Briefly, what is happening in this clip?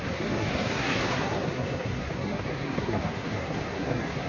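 Shallow sea surf washing and breaking, a steady rush, with wind rumbling on the microphone.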